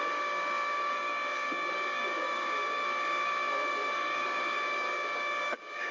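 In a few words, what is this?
water pump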